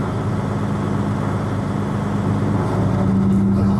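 Heavy truck's diesel engine running steadily at a raised idle inside the cab, building air pressure toward the governor cutout; the hum grows louder about three seconds in.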